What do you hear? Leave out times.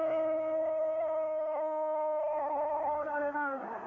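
A Spanish-language TV commentator's long, drawn-out 'gooool' cry for a goal.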